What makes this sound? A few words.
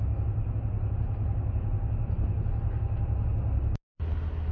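vehicle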